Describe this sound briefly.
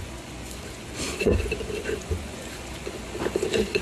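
Bare hands rubbing seasoning into raw pork spareribs on a plate: soft, wet squishing and rubbing of the meat. Two short knocks break in.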